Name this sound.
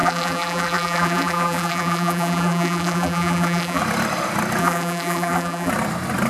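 off-road vehicle engine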